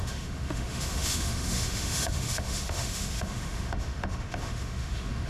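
Cleaver chopping braised meat on a thick round wooden chopping block. A few scattered knocks come first, then steady chops at about three a second from about two seconds in, over a steady low background rumble.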